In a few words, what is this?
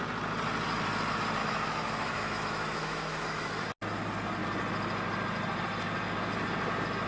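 tractor engine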